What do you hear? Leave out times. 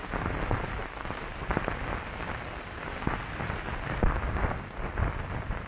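Crackle and scattered pops from an old film soundtrack running over black leader.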